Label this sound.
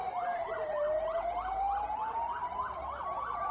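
ambulance siren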